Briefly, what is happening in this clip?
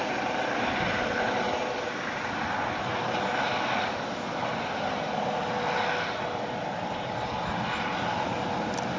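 Boeing 737-800's CFM56-7B turbofan engines running at taxi power, a steady jet drone with a held hum.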